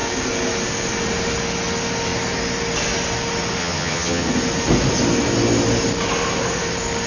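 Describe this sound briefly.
Loud, steady machinery noise in a metal fabrication shop: a constant motor hum under a wash of noise.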